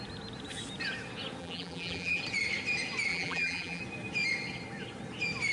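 Wild birds calling in the bush, a run of short repeated chirps and a few quick upward-sweeping whistles, with a fast trill at the start, over a steady low background hum.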